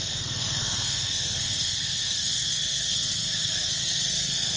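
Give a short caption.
Steady high-pitched buzz of insects in the trees.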